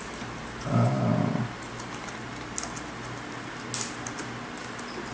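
A few faint clicks of a laptop being worked, the two most distinct about two and a half and three and a half seconds in, over a low steady hum; a drawn-out hesitant 'uh' is voiced half a second in.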